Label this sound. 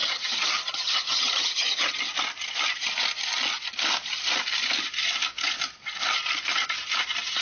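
hoe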